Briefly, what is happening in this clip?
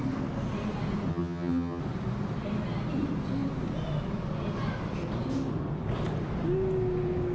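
Busy subway station and train ambience: a constant low rumble under the chatter of a crowd of boarding passengers.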